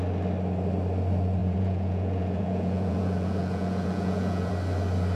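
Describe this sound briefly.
Cabin drone of a Saab 340B's twin General Electric CT7 turboprops and four-bladed propellers during the climb after takeoff.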